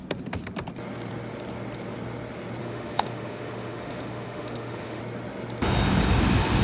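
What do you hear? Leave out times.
Keys clicking on a laptop keyboard, scattered taps with a faint steady hum behind.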